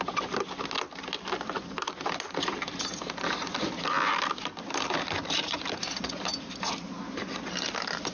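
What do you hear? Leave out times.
Screwdriver prying small metal clips off the edge of a pickup door's rubber seal. Irregular clicks, scrapes and metallic clinks repeat as the clips come loose.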